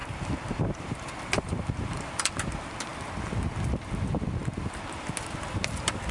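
Strong wind buffeting the microphone in low, gusting rumbles, with scattered sharp ticks throughout.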